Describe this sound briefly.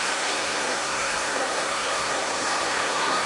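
South African GMAM Garratt steam locomotive moving slowly, with a steady hiss of steam from its front end that swells louder a few times.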